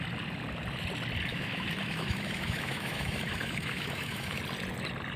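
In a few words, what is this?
water lapping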